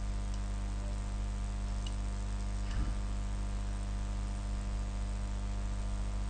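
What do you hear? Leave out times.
Steady electrical mains hum with a faint high hiss.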